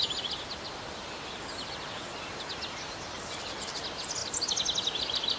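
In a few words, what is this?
songbird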